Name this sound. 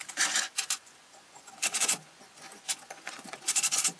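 cordless drill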